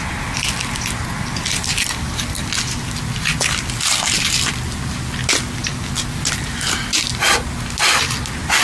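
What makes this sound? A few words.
fire crackling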